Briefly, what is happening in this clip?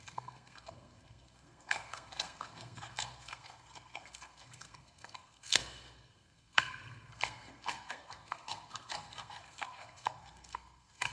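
Giant panda crunching and chewing a raw carrot: runs of sharp, crisp crunches with short pauses between them, and a couple of louder cracks as it bites off pieces.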